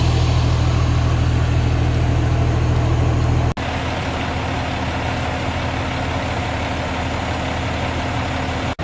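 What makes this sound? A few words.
fire engine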